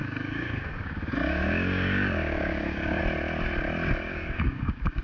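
Honda dirt bike engine running on the throttle, getting louder about a second in, its pitch rising and falling as the rider rolls the throttle on and off. A few sharp knocks come near the end.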